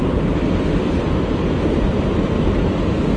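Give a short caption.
Steady wind buffeting the camera microphone: an even rushing noise with an uneven low rumble.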